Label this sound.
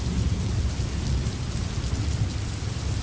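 thunderstorm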